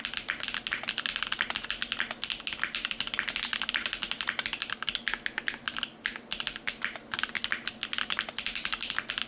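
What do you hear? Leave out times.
Gray Studio Think6.5 v2 mechanical keyboard with lubed and filmed Alpaca linear switches on an FR4 plate and GMK keycaps, typed on continuously in quick, dense keystrokes with a few short pauses. A faint steady hum runs underneath.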